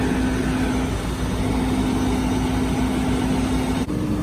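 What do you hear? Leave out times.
A fire truck's engine runs hard to drive its pump, feeding a water stream from the aerial ladder. It gives a loud, steady drone over a heavy rushing noise.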